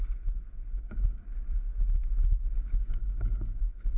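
Wind buffeting the microphone of a chest-mounted action camera on a mountain bike descending a dirt singletrack, a constant low rumble and rush. Through the middle, a quick run of knocks and rattles from the bike jolting over the rough trail.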